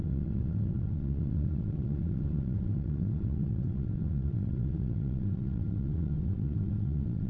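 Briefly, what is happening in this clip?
Boeing 777-300ER cabin noise while taxiing after landing: a steady low rumble of the engines at idle and the wheels rolling on the pavement, with a faint steady whine above it, heard from inside the cabin.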